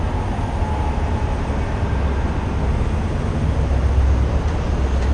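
Semi-truck diesel engine idling: a steady low rumble.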